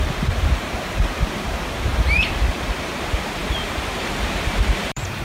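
A small bird chirping twice, short rising notes about two and a half seconds apart, with a fainter third note later, over a faint outdoor hiss and low rumbling bumps.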